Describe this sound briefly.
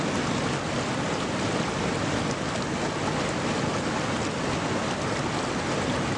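Stream water rushing past close by, a steady, even rush with no break.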